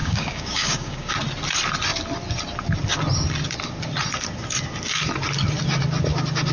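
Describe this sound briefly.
A Garut fighting ram moving about on a lead over bare dirt: scattered, irregular scuffs and knocks of its hooves.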